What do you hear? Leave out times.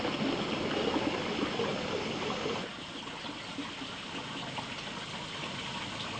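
Water pouring from a pipe and splashing into a stream, a steady rushing.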